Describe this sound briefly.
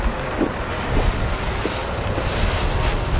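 Small ground firework (Keller Klabautermann) burning after being lit.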